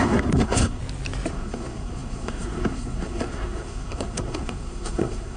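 A loud bump and rustle in the first second, then light, scattered metal ticks and scrapes of a screwdriver working the terminal screw of an ATV battery.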